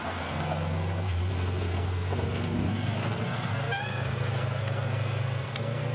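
Rally car engines running at a fairly steady pitch on a gravel forest road, the drone shifting in pitch a couple of times, with a brief high chirp about three and a half seconds in.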